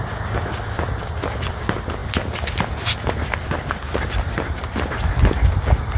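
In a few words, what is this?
footsteps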